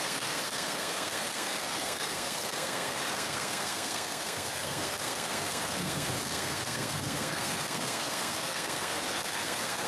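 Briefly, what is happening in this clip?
Heavy rain pouring steadily onto grass, puddles and a flooded yard, a dense even hiss of drops.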